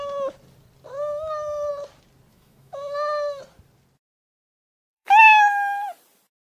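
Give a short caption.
A series of separate animal calls with silent gaps between them.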